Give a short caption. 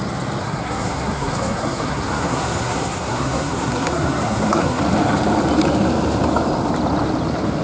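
Heavy diesel traffic on a hill road.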